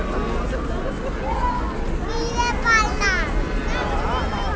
Leuschnerdamm, Engelbecken - people celebrating 25 years of german unity
Berlin, Kreuzberg, former Berlin Wall area, lots of people celebrating 25y of German Unity
(Sony PCM D50, DPA4060)
Berlin, Germany